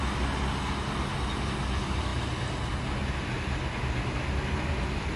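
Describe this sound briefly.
Steady low rumble of traffic and construction-site machinery.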